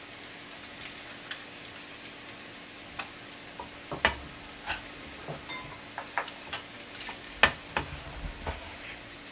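Conger eel (anago) tempura deep-frying in hot oil: a low steady sizzle with irregular sharp pops and crackles, a few of them louder in the second half.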